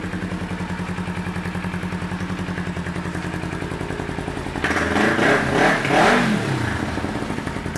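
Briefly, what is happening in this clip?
2009 Kawasaki Ninja 250R's parallel-twin engine idling steadily through an aftermarket exhaust.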